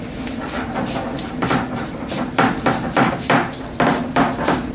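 Foam pipe-insulation grip being twisted and pushed along gray PVC electrical conduit, giving a run of short, sharp, irregular knocks and rubs that come about two or three a second from about one and a half seconds in.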